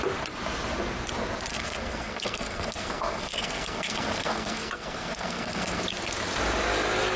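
Sharp clicks, taps and light scrapes of hands and utensils on a cast-iron egg bread griddle, with eggs cracked into its moulds near the end, over steady street background noise.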